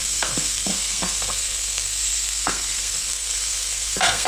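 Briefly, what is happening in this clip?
Meat and bacon sizzling in oil on a hot carbon steel griddle, a steady high hiss.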